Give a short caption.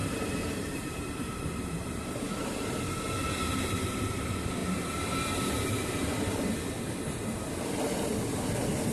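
Deutsche Bahn ICE 4 high-speed train rolling past along the platform: a steady rumble of wheels on rails.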